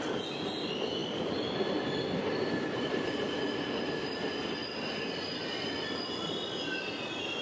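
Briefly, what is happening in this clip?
Trenitalia passenger train of double-deck coaches rolling along a station platform: a steady rumble of wheels on rail.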